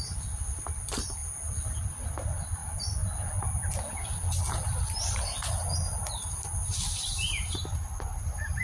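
Outdoor birdsong: birds chirping in short, scattered calls over a steady high insect drone, with a continuous low rumble and a few sharp clicks.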